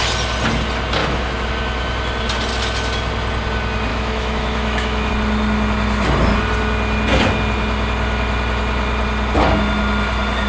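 Garbage truck idling, its engine running steadily with a held hum, and several short knocks from the truck scattered through.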